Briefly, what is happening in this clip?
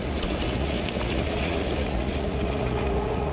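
Steady low rumble of outdoor background noise on the camera's microphone.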